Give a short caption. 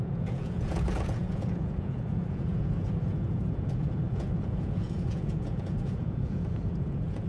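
Cabin noise of a Boeing 747-400 landing, heard from a window seat: a steady rush of engine and airflow noise.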